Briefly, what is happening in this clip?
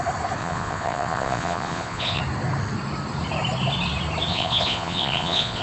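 Birds chirping in the background over a steady, high, thin insect-like drone.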